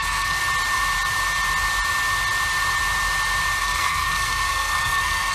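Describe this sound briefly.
Small handheld hair dryer switched on.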